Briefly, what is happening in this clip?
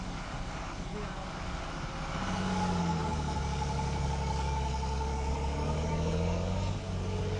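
Truck's diesel engine running close by.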